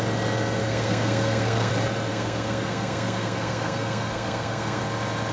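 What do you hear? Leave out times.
Zenith CH-701 STOL's Rotax 912 flat-four engine and propeller running steadily in flight, a continuous drone.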